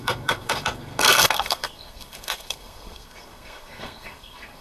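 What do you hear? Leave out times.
Steel bricklaying trowel tapping bricks down into wet mortar and scraping mortar.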